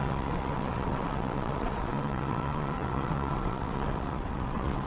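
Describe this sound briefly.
Honda CBR1000RR inline-four engine running at freeway speed under heavy wind and road noise.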